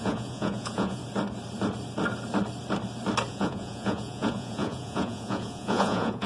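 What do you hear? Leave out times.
Inkjet printer printing a page.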